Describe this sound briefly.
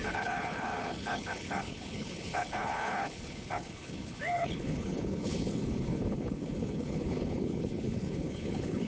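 Road traffic in slow, congested flow: a steady rumble of truck and car engines and tyres, heard from within the traffic.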